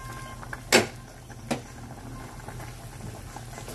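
Pot of vegetable soup boiling on a gas stove, a steady bubbling and simmer, with a sharp click about a second in and a fainter one shortly after.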